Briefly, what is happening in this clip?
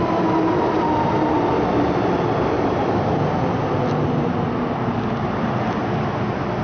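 MTR M-Train electric multiple unit running through an underground station without stopping.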